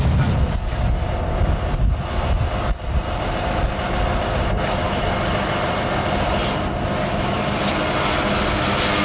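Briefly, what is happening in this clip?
A Dutch DE II diesel multiple unit on the move.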